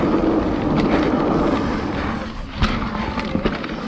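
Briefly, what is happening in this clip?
Mountain bike riding a dirt trail: the tyres roll and rattle steadily over the ground.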